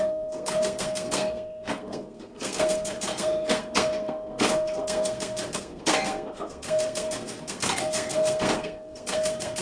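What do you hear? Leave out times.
1974 Williams Skylab electromechanical pinball machine in play: relays, solenoids and score reels clacking, with the scoring chimes ringing again and again.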